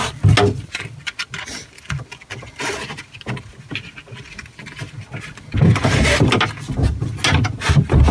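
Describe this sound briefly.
Nylon webbing straps pulled and worked through plastic buckles.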